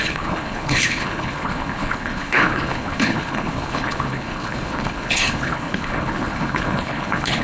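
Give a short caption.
Chicken, potatoes and carrots simmering in broth in a metal wok with a steady bubbling hiss, stirred by hand. Sharp metal-on-metal clanks and scrapes against the pan come now and then.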